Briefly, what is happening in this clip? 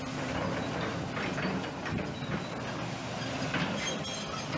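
Hitachi EX270LC excavator on the move: its Cummins 5.9L inline-six turbo diesel runs steadily under load, while the steel triple-grouser track pads clank and squeak over the undercarriage.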